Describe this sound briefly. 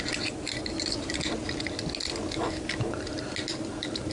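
Scattered light clicks, taps and scrapes of a plastic Wi-Fi antenna housing and its cables being handled while the cables are threaded through its grooves, over a steady low hum.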